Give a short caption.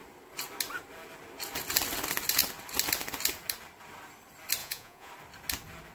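Fingertip tapping a small plastic toy in a budgie's cage as if it were a drum: irregular sharp clicks.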